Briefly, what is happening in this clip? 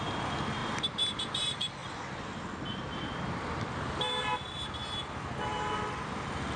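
Steady road traffic noise with several vehicle horn toots.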